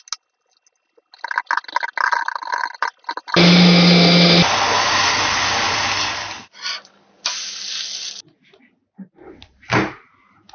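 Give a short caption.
Knife chopping tomato on a cutting board in quick taps.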